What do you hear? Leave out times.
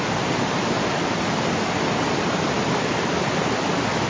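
Forest stream flowing and splashing over rocks and small cascades in a steady, even rush of water.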